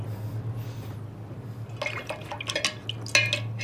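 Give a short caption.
A low steady hum, with liquid splashing and trickling over it in two spells.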